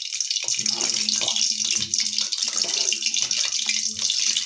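Urad dal batter being beaten by hand in a steel bowl: a steady, wet hiss.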